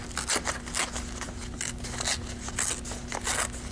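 A sheet of paper being torn by hand in a series of short rips, about six or seven, as a fringed edge is ripped into it.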